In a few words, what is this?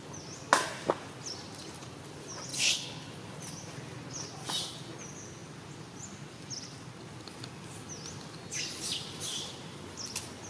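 animal chirps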